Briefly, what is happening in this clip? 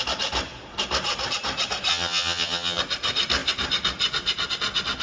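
Magic Saw hand saw cutting through a copper pipe clamped in a vise.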